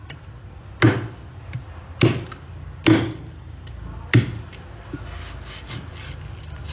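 A cleaver chopping through a rack of ribs on a thick wooden chopping block: four heavy chops about a second apart in the first half, then only a few faint knocks.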